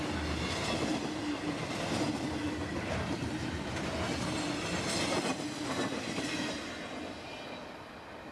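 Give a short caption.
Container cars of a long CSX double-stack freight train rolling past close by: a steady rumble with wheel clatter over the rails.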